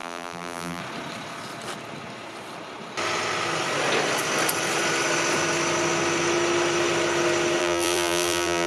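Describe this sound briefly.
Flatbed tow truck's diesel engine running steadily while it winches a crashed minivan up onto its tilted bed.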